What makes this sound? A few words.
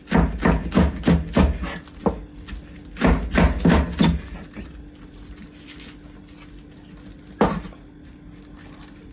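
knife chopping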